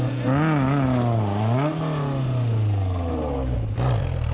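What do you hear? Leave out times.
Maruti Suzuki Gypsy's engine revving up and falling back several times as the jeep crawls over a steep, rocky mud slope.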